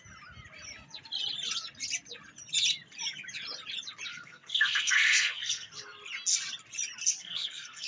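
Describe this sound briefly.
Budgerigars chirping and chattering continuously in a dense run of short, high chirps.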